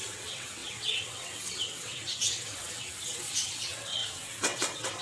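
Spiced minced meat frying in oil in a steel karahi, sizzling, while a spatula stirs and scrapes against the pan in repeated strokes, with two sharper knocks near the end. This is the bhuna stage, the spices being fried into the keema.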